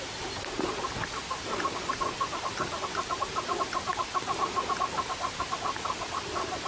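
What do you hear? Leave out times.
A partridge calling.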